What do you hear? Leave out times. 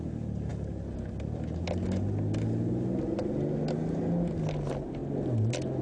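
Toyota Supra Turbo's twin-turbo inline-six revved through a Tanabe Medalion Concept G Blue stainless turbo-back exhaust.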